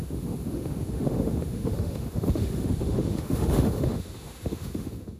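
Wind buffeting the microphone over water rushing and splashing past a moving boat on a lake. The rush is heaviest in the low end and cuts off suddenly shortly before the end.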